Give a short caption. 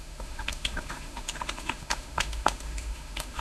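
Kitten chewing and biting chunks of raw meat: a steady run of quick, irregular clicks.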